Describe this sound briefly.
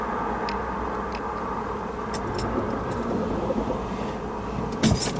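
A car on the move: quiet running with a few light clicks.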